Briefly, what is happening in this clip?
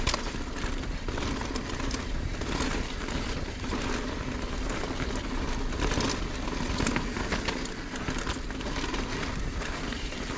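Yeti SB160 mountain bike riding fast down a rocky dirt singletrack: a steady roar of knobby tyres on dirt, with frequent sharp clacks and rattles from the bike over rocks and bumps.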